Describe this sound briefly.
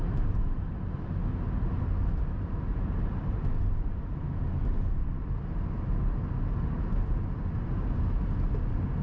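A car being driven: a steady mix of engine and tyre noise, with a faint steady whine above it.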